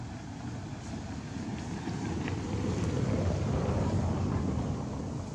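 A passing vehicle's low rumble, swelling to a peak about three and a half seconds in and then fading.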